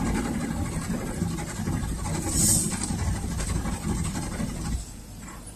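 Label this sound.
car engine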